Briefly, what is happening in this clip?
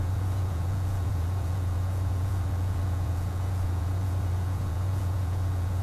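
A steady low hum with a faint hiss, unchanging throughout: background noise with no other sound.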